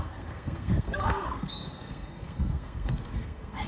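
Children's voices calling out on an outdoor football pitch, with a shout about a second in. A thin, steady high tone sounds for about a second a little before the middle, over a continuous irregular low rumble.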